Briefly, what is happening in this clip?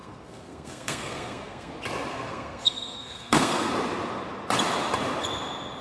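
Badminton rackets striking the shuttlecock in a fast doubles rally.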